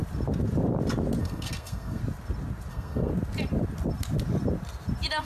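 A Samsung Galaxy Ace 4 phone, dropped from the top of a stepladder, hits a concrete driveway with a sharp crack among a few lighter clicks and knocks. Under it runs a gusty low rumble of wind on the microphone.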